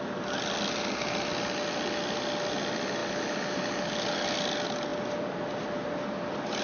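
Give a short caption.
Handheld bag-closing sewing machine stitching the tops of filled woven sacks shut. It runs in three bursts.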